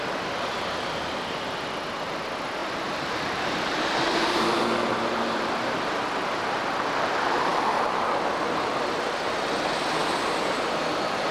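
Busy city street traffic: cars and motor scooters driving past in a steady wash of engine and tyre noise. It swells as vehicles pass close, about a third of the way in and again about two-thirds in.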